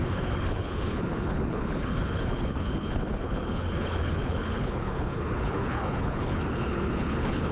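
Motorcycle on the move, its engine running steadily under loud wind rush on the microphone.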